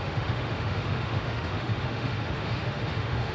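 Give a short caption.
Traffic-jam engine noise: a steady low rumble of idling engines, a Sinotruk diesel truck close by among many motorbikes.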